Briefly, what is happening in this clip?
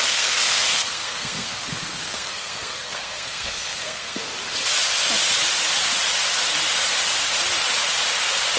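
Curry paste frying in hot oil in a wok over a wood fire.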